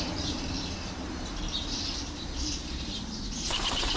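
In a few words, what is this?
bird wings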